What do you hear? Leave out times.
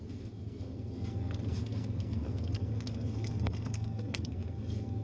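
Steady low hum of a supermarket refrigerated display case, with scattered light clicks and rustles from handling packs.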